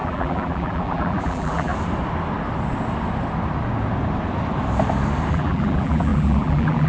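Steady rumble of motor vehicle traffic. A vehicle engine's low hum comes up about four and a half seconds in.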